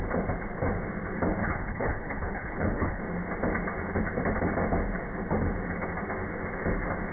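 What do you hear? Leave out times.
Firework fountain burning, with dense, irregular crackling of spraying sparks that keeps up throughout.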